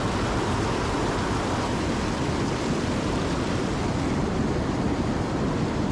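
Mountain stream running high with snowmelt, its water rushing loudly and steadily.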